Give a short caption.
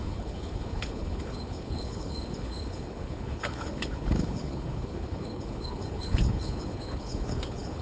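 Outdoor ambience.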